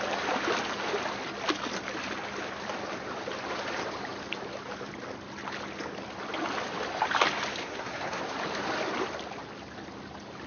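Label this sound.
water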